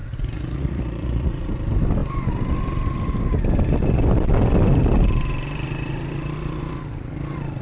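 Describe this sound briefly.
Motorcycle engine running steadily while riding on a dirt track, with heavy wind buffeting on the microphone.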